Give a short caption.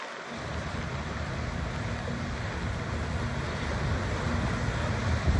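Wind buffeting the microphone over a steady hiss of rain and lake water.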